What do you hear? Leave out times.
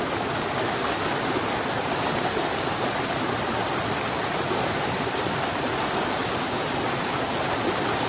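Fast-flowing forest stream rushing over rocks in a small cascade: a steady, unbroken rush of water.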